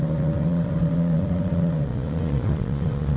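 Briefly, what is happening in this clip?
BMW M3 F80's twin-turbo inline-six heard from inside the cabin, cruising steadily.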